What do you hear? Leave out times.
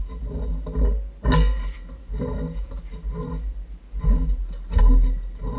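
Slip-joint pliers working metal pipe fittings at a well tank.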